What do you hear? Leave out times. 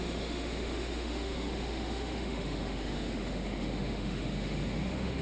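Race car engine running hard at racing speed, heard from an onboard camera in an open cockpit, with heavy wind roar over the microphone.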